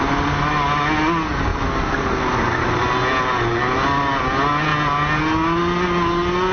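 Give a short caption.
IAME KA100 100cc two-stroke kart engine at racing speed, its pitch rising and falling repeatedly through the corners.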